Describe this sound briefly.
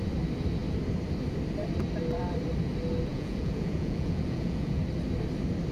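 Jet airliner cabin noise while taxiing: a steady low rumble of the engines at idle and the aircraft rolling over the pavement.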